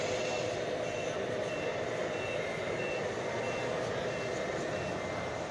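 Reversing beeper from a radio-controlled scale model truck's sound module: a short, high beep repeating evenly, about one and a half times a second. It sits over the loud, steady hubbub of a crowded exhibition hall.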